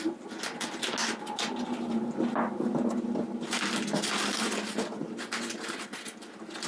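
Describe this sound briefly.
Crumpled paper rustling and crackling as it is handled and pressed over a chicken-wire frame, with scattered sharper clicks.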